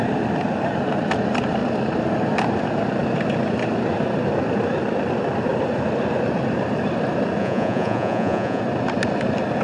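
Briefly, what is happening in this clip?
A Boeing B-29 Superfortress's four Wright R-3350 radial engines running steadily at idle on the ground, a loud, continuous drone.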